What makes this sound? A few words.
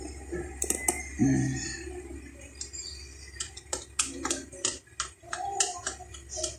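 spatula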